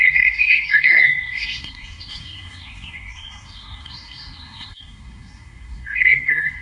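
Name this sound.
bird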